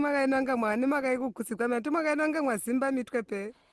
Simatelele, Binga, Zimbabwe - Banene, tell me about the traditional removal of the front teeth...
A community elder at Simatelele Ward, Elina Mumpande talks about a traditional custom among the Tonga people of removing the front teeth of girls. She explains the custom saying that it was done among the BaTonga when they lived at the river to recognize each other as belonging to the tripe.
a recording by Ottilia Tshuma, Zubo's CBF at Simatelele; from the radio project "Women documenting women stories" with Zubo Trust, a women’s organization in Binga Zimbabwe bringing women together for self-empowerment.
Regina Munkuli asked the same question to Samuel Mwiinde, historian at Chief Siansali's court.
Zambia, 15 July 2016